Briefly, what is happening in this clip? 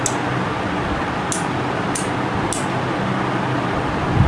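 Small PCB relays on an 8-channel Bluetooth relay board clicking as channels are switched on and off from a phone app.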